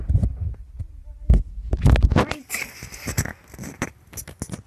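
Handling noise from a tablet being picked up and moved by hand: dull thumps and rumble against the microphone, the loudest about two seconds in, then a run of quick scratches and clicks as fingers rub over it.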